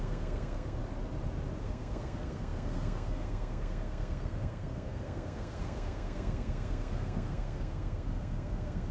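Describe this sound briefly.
Steady rumble of a ferry under way, with wind buffeting the microphone and the rush of choppy sea against the hull.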